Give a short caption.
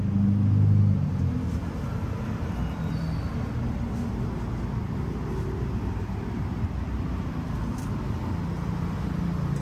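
Steady road traffic noise, the running of passing cars and buses, with a few short clicks and clinks over it.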